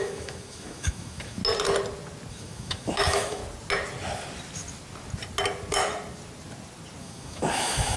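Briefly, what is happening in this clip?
A steel hex key clinking against the knife-clamp bolts and cutterhead of a Makita 2040 planer as the bolts are snugged down: a long string of irregular metal clinks, some ringing briefly.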